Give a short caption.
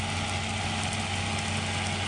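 John Deere 6920 tractor's six-cylinder diesel engine running steadily as it pulls an air seeder sowing wheat, with a steady high whine over the deep engine hum.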